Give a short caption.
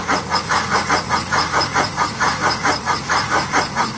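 Model K5 steam locomotive running on a rolling-road test stand, its sound board playing fast, even chuffs in time with the pistons from the new chuff trigger, with no skipped chuffs.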